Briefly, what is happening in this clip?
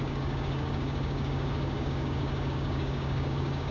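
Robinson R44 helicopter in level cruise heard from inside the cabin: the steady drone of its rotors and piston engine.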